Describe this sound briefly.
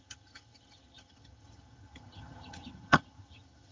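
Scattered sharp clicks and knocks as small steel parts and hand tools are handled and set down on a metal workbench while an old wooden spirit level is taken apart.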